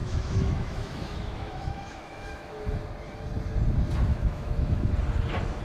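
Articulated dump truck's diesel engine running as its raised bed comes down after tipping a load of volcanic rock and the truck pulls away. There is an uneven low rumble with faint whining tones, and two sharp knocks in the second half.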